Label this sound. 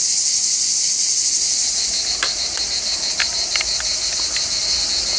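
cicadas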